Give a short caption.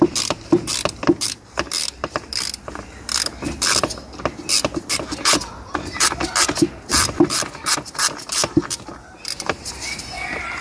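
Ratchet wrench clicking as it undoes a Torx T30 bolt on a mass air flow sensor housing.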